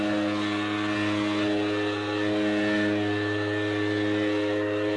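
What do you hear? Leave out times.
Gas backpack leaf blower running steadily at high throttle, blowing dry leaves, with a constant engine drone that grows slightly fainter as the blower moves away.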